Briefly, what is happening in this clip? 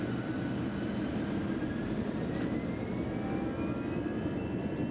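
Inside the cabin of an Airbus A321-200 airliner, a steady rumble of engine and rolling noise.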